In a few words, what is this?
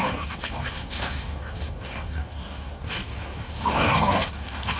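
dog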